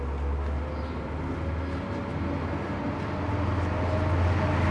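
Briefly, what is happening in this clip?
A few light clicks as the new oil filter is screwed on by hand.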